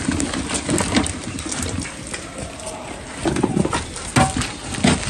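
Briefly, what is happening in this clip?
Scattered clinks and knocks of spoons and cookware against a pan and plates, irregular.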